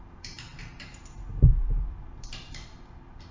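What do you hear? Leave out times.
Socket ratchet on an extension clicking in short irregular runs while the three bolts securing the starter clutch are run into the aluminium engine case.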